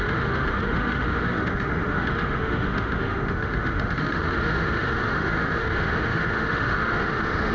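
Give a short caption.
Yamaha motorcycle engine running under the rider, heard from on the bike, its note changing pitch several times as it is throttled and shifted through the gears.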